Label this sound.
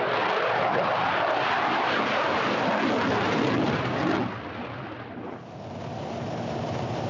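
jet engine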